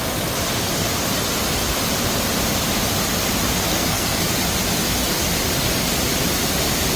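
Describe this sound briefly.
Low, tiered waterfall rushing steadily over broad rock steps, in heavy rainy-season flow. The sound grows gradually louder.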